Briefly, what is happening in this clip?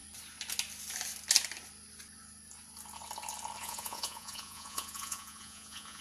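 Hot water poured from an electric kettle into ceramic mugs, a steady splashing stream as they fill.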